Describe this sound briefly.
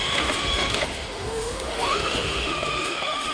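Electric drive motor and gearbox of an Axial SCX10 RC rock crawler whining as it drives, the pitch rising and falling several times with the throttle.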